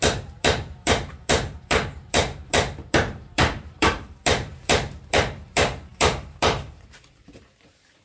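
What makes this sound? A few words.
knocking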